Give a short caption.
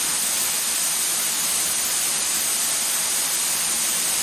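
Steady hiss and splash of a thin curtain waterfall dropping off a rock overhang onto stones and a shallow pool, heard from behind the falling water.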